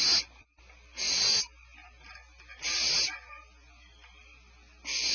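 Young barn owls in the nest hollow giving four harsh hissing calls, each about half a second long and a second or two apart. This is the snoring hiss that barn owl nestlings use to beg for food.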